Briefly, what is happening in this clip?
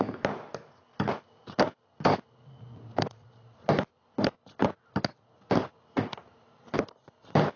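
Mallet striking a hand hole punch to drive holes through thick leather straps on a plastic punching board.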